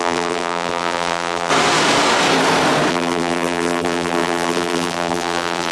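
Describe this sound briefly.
A pack of dirt-track race trucks running laps together, many engines at once in a steady, dense drone.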